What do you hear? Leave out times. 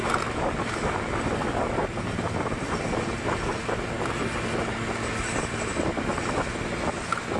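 A motor scooter or motorbike running steadily at riding speed, with a constant low engine hum under heavy wind buffeting on the microphone.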